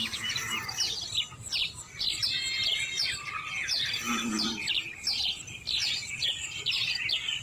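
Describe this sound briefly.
Small birds chirping busily, many quick falling chirps over and over.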